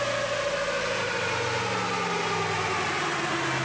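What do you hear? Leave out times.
Twin-turbo V8 in an 80 Series Land Cruiser making a power run on a chassis dyno.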